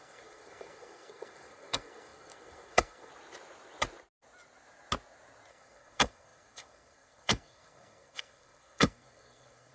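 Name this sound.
bamboo pole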